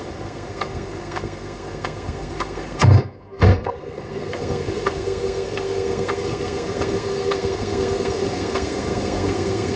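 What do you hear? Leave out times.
Controls of a Philips Hi Q International record player being worked by hand.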